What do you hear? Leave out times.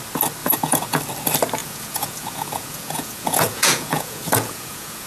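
Small-tool disassembly of a rusted Zeiss Ikon Tenax camera's metal body.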